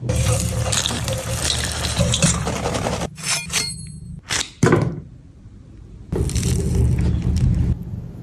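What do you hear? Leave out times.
A wire whisk beats batter in a glass bowl.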